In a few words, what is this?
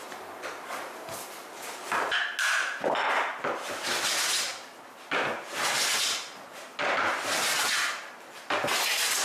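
card scraper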